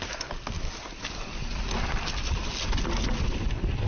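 Mountain bike on a rough dirt trail, clattering with many short knocks and rattles, over a low rumble of wind on the microphone that grows louder in the second half.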